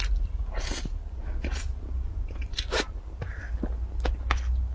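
Close-miked mouth sounds of eating soft cream cake: a run of wet smacks and clicks while chewing.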